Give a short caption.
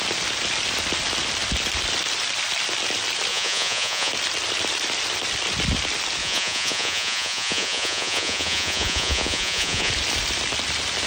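Steady rain falling, an even hiss of many drops, with a few soft low thumps.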